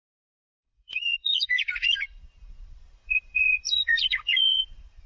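A bird chirping in two short phrases. Each opens with a held whistled note, then breaks into quick up-and-down chirps. It starts out of silence about a second in.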